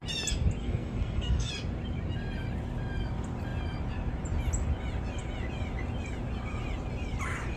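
Several wild songbirds singing and chirping at once in a spring backyard chorus, many short whistled notes overlapping, with one short noisy call near the end. A steady low rumble runs underneath.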